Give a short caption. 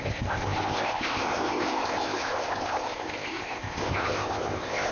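Wind rumbling on the microphone over the steady wash of small sea waves lapping at the shore.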